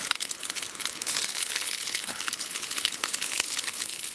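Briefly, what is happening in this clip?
Ham and a freshly cracked egg frying in a small folding frying pan over a wood fire.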